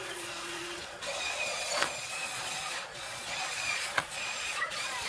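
Small electric motors of a radio-controlled Huina toy excavator whirring as it drives on its tracks, with two sharp clicks about two seconds apart.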